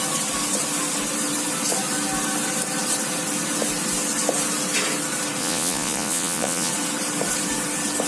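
Kitchen knife cutting fried pork knuckle on a plastic cutting board, with a few light knocks of the blade on the board. Under it runs a steady loud hiss with a low hum.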